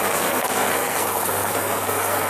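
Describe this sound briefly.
Potato curry gravy boiling hard in an open wok.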